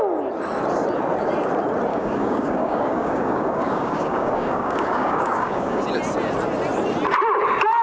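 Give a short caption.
Red Arrows BAE Hawk T1 jets passing in a display, their Adour turbofan engines making a steady jet noise.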